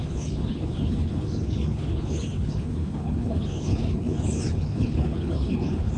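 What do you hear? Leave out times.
Several birds chirping and calling, many short high notes scattered throughout, over a steady low rumble of background noise.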